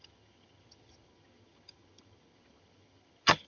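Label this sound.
bamboo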